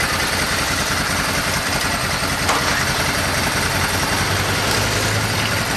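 Motorcycle engines idling steadily: the Ducati 999 superbike's L-twin, with a Moto Guzzi V-twin alongside. The low tone swells slightly about four and a half seconds in.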